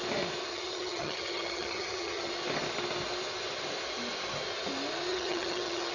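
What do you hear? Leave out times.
Electric hand mixer running steadily on its lowest speed setting, its beaters whisking pancake batter in a plastic bowl, with a constant motor whine.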